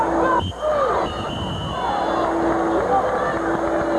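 Spectators in a gym crowd shouting and calling out during a wrestling match, with many voices overlapping.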